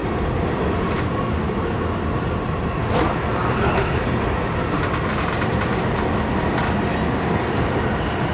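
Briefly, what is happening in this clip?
Stockholm metro train running, heard from inside the carriage: a steady rumble from the wheels and running gear, with a few sharp knocks along the way.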